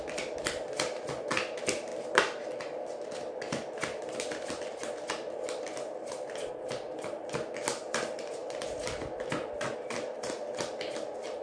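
Tarot deck being shuffled by hand: a steady run of quick, irregular card snaps and slides, several a second, over a faint steady hum.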